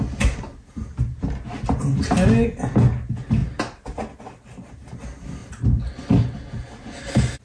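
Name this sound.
plastic knocking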